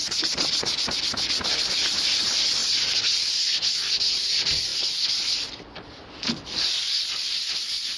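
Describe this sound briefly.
Hand sanding of a primed car hood with a sheet of 400-grit sandpaper pressed flat under the palm: a steady, rapid scratchy rubbing, smoothing the primer before painting.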